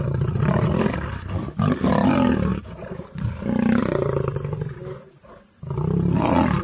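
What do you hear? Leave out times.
Male lions roaring in a fight.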